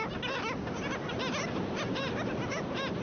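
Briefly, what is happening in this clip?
Black skimmer colony calling.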